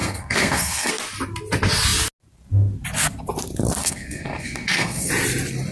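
Scattered knocks, clicks and scrapes of handling and cleaning noise, broken by a short gap of complete silence a little over two seconds in.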